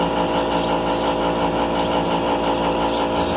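A motor running steadily with an even, unchanging hum.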